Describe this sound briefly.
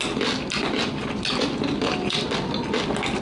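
Close-up crunching and chewing of crispy fried pork knuckle (crispy pata) skin, many short sharp crackles scattered throughout.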